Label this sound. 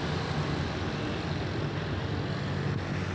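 diesel locomotive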